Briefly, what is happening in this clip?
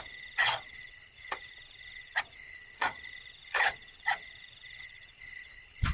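Steady night chorus of crickets and other insects, several overlapping trills, some of them pulsing. Over it come irregular sharp clinks and scrapes of a utensil in a metal pan of instant noodles on a campfire.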